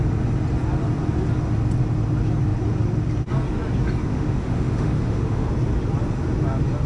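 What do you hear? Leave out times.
Cabin noise of a Boeing 747-400 taxiing: a steady engine hum carried through the fuselage.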